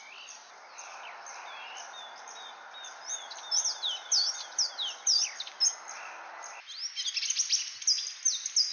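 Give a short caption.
Wild birds calling and singing: many quick, high chirps and short trills, at times with a steady hiss behind them. The mix of birds and background changes abruptly a few times.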